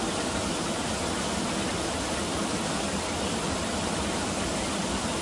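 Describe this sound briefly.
Rain-swollen mountain stream rushing and cascading over rocks: a steady rush of white water.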